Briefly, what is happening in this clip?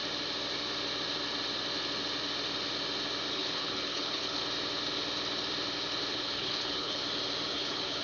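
Concrete mixer truck running steadily while its drum turns to discharge concrete down the chute: an even, dense engine-and-machinery noise with several constant hum tones and no change in pace.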